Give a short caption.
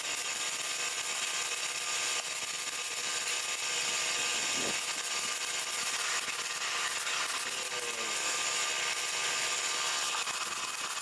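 Steady mechanical whine and hiss of running machinery, with scattered sharp clicks as metal fittings are handled.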